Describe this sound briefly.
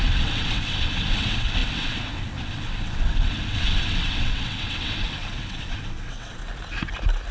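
Wind buffeting the microphone and a snowboard hissing over packed snow as it glides downhill.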